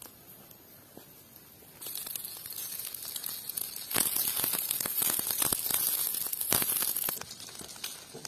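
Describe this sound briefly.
Liquid poured over a skewered offal kebab runs down onto hot charcoal, sizzling and hissing.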